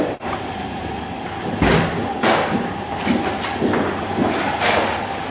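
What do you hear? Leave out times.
Irregular knocks and clunks of kitchen handling around a stainless steel cooktop, such as a ceramic ramekin being moved and set down.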